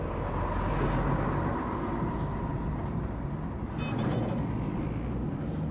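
Steady road-vehicle noise, a continuous rumble of motor traffic with no words over it.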